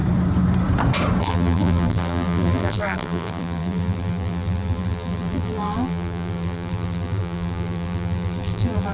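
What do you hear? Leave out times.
Dumpster contents being handled and rummaged with a plastic reacher-grabber.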